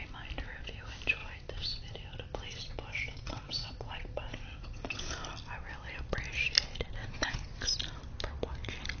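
Soft whispering close to a 3Dio binaural microphone, broken by many short wet clicks and smacks of chewing grape bubble gum.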